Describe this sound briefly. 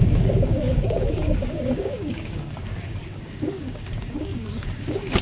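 A flock of domestic pigeons cooing, with bursts of wing flapping.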